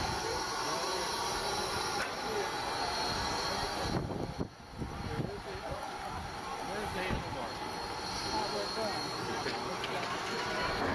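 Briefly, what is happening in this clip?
A standing narrow-gauge steam locomotive, Durango & Silverton No. 473, hissing steam, mixed with the chatter of a crowd around it.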